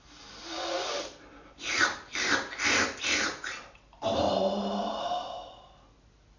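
A performer's wordless breathing noises for a puppet: a long drawn breath, then a quick run of five short breathy puffs, then a longer voiced exhale that fades away.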